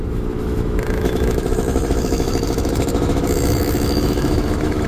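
Yamaha F1ZR's two-stroke single-cylinder engine running steadily while under way, with an added hiss in the upper range from about a second in.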